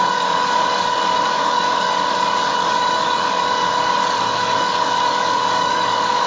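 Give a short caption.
International DT466 diesel cranking on its starter motor without catching, a steady high-pitched starter whine with no firing: the crank-but-no-start fault being diagnosed.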